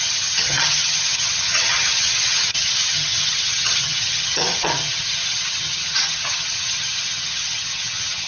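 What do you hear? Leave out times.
Vegetables sizzling in a hot kadai just after water has been poured in, the hiss slowly dying down. A spatula scrapes and knocks against the pan now and then as the food is stirred.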